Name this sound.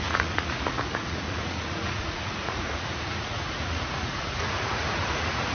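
river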